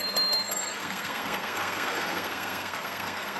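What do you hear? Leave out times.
Postwar Lionel O gauge steam locomotive and freight cars running on three-rail tinplate track, the wheels clicking over the rail joints, with a thin high steady tone.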